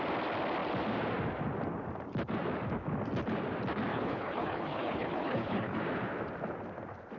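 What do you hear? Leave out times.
Heavy battle gunfire.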